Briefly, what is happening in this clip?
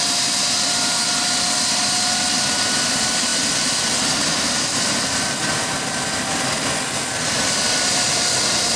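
Airbus H135 P3 helicopter's twin turboshaft engines running on the ground as the main rotor spins up: a steady, loud turbine whine whose high tone rises slowly.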